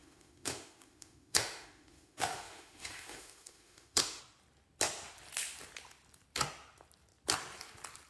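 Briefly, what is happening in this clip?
Hands squeezing, stretching and poking a large glossy clear-based slime mixed with glitter and foam beads, giving a run of sharp sticky crackles and pops.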